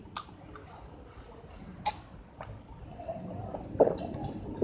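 Boys gulping drinks from steel tumblers: faint swallowing and slurping with a few small clicks, then a knock and a loud sharp knock near the end.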